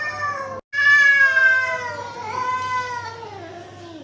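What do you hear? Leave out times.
Domestic cats yowling at each other in a fight standoff: long, wavering calls that rise and fall in pitch.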